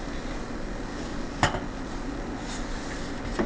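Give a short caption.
Ceramic ramekins set down one by one on a metal wire cooling rack, giving a few light clinks.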